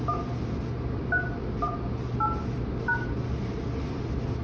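DTMF touch-tones from a Lifesize Icon conferencing system's keypad, five short two-pitch beeps about half a second to a second apart, as the numeric Zoom meeting password and closing pound sign are keyed in. A low steady hum runs underneath.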